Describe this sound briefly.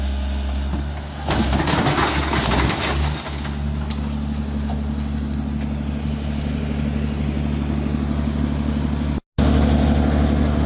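Tata Hitachi EX110 crawler excavator's diesel engine running steadily.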